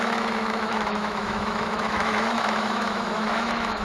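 Multirotor drone's 2212 920KV brushless motors and 9-inch propellers, heard from the onboard camera: a loud, steady hum whose pitch wavers slightly, mixed with rushing wind.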